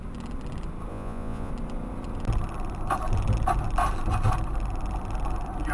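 Road and engine noise of a moving car heard inside its cabin through a dashboard camera's microphone: a steady low rumble that changes character about two seconds in.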